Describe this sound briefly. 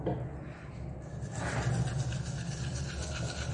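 Teeth being brushed with a toothbrush.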